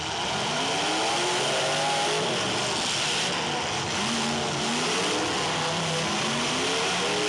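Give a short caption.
Demolition derby car engines revving hard, their pitch rising and falling again and again, over a steady loud din.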